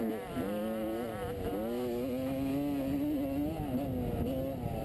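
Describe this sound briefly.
1989 Honda CR250R's 250 cc single-cylinder two-stroke engine under race load.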